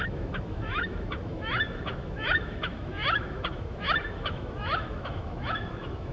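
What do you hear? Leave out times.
A bird calling a rapid series of short, sharp notes that sweep in pitch.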